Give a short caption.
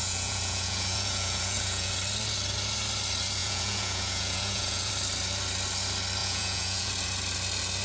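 Petrol cut-off saw running at full revs as its abrasive disc grinds through a steel railway rail, a steady engine drone under a harsh high grinding hiss.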